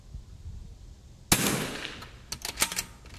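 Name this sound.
rifle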